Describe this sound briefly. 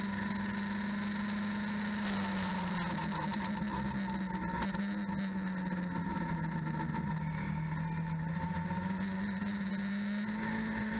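Mitjet race car's engine heard from inside the cockpit at racing speed, loud and continuous. Its pitch sinks and climbs and jumps sharply several times as the driver brakes, accelerates and changes gear.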